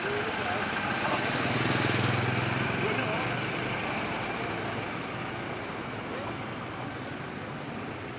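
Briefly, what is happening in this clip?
Cars and pickups driving past on a street.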